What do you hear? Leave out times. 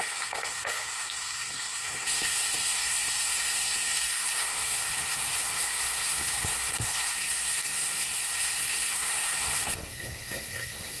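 Diced potatoes frying in a pan, a steady sizzle whose strength jumps up and down.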